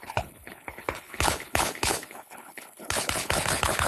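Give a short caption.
Competition pistol being fired in quick succession.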